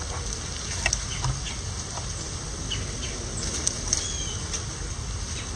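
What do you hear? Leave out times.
Bantam chickens clucking.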